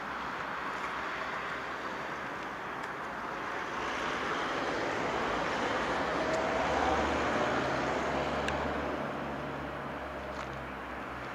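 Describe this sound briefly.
Steady outdoor traffic noise.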